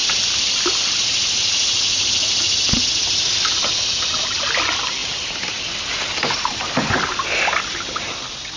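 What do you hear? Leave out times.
A canoe paddle dipping and dripping in river water, with scattered small splashes and knocks, over a steady high hiss.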